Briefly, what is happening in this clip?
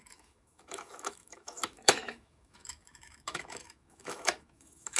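Kitchen sounds.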